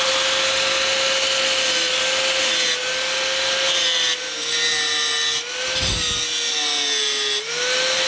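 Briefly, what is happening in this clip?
Angle grinder cutting into a steel axe head: a steady motor whine that sags in pitch each time the wheel bites into the steel and climbs back between passes, over a constant high hissing grind.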